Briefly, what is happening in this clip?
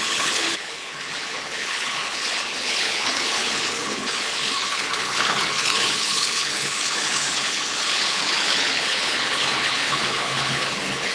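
Märklin HO scale model locomotive running on metal track: a steady motor whine with the rolling rattle of its wheels, swelling and easing as it comes near and moves away. Its motor runs on freshly replaced brushes.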